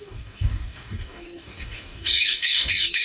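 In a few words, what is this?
parakeet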